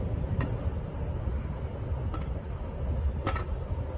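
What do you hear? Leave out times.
Hot glue gun and plastic drip tray handled on a table: a few light clicks and taps.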